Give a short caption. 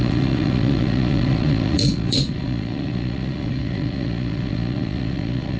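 Water running from a tap into a sink.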